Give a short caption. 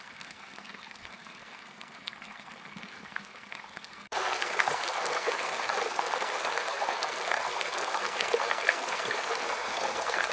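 Shallow creek water trickling over stones.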